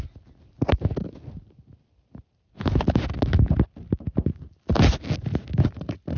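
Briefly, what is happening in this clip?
Three bursts of rapid knocking and scratching, separated by short gaps, the last one the longest.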